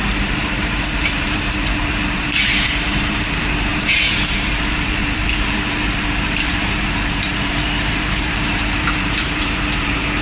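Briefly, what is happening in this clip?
CNC pole seam-welding machine running: a steady machine hum and noise, with a few short higher-pitched rasps now and then.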